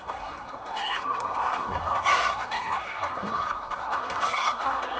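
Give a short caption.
A large flock of brown laying hens clucking and calling, many voices overlapping without a break, with scattered sharp clicks among them.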